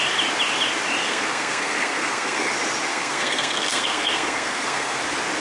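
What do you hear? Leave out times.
Outdoor ambience.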